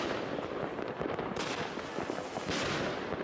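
Consumer firework battery (cake) firing aerial shells: dense continuous crackling, with a sharper, louder burst about every one and a half seconds, three in all.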